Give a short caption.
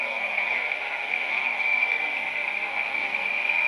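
Homemade acoustic smoker running, a steady, high-pitched noise as it pushes out smoke.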